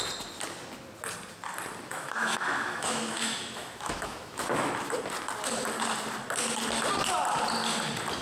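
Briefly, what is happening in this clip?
Table tennis rallies: the celluloid-type ball clicking off the rubber bats and the table in quick succession, with voices calling out in between strokes.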